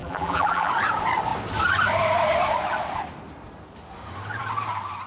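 Remote-controlled toy front loader driving through sand, its electric motor and rubber wheels churning the sand. It goes in surges: a loud stretch over the first three seconds, then a weaker one near the end.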